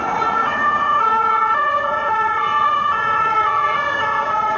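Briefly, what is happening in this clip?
Sirens of a French police convoy.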